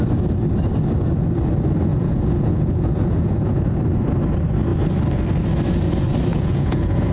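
Cabin noise inside a Boeing 777 airliner on approach: the steady, low rumble of the engines and airflow, unchanging throughout.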